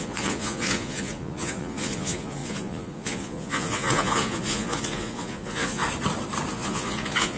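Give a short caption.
Handmade cardstock magic-cube photo card being handled, folded open and set down: irregular rustling and scraping of paper and card with light taps.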